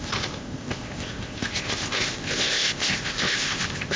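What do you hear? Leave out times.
Paper burger wrapper rustling and crinkling in the hands, in short scratchy bursts with small clicks.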